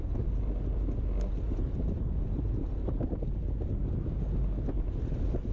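Toyota FJ Cruiser driving over a snow-covered dirt road: a steady low rumble of the vehicle and its tyres, with scattered knocks and rattles from the rough track and wind buffeting the microphone.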